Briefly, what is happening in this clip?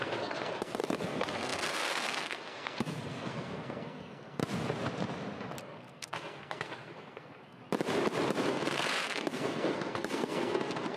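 Aerial fireworks show: a dense, continuous barrage of bangs and crackling.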